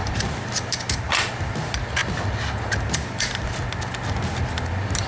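Light metallic clicks and taps of rocker arms and small hand tools being fitted onto a small engine's cylinder head, irregular, with one sharper clink and brief rattle about a second in.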